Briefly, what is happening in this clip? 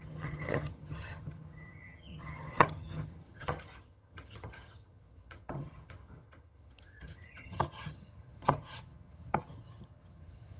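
Chef's knife cutting red onion and carrots on a wooden cutting board: irregular knocks of the blade striking the board, some strokes much louder than others.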